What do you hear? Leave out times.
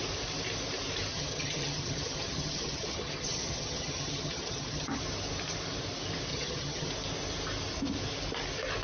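Light taps and clicks of a spoon scooping coriander powder from a jar into a mixer jar, over a steady faint hiss.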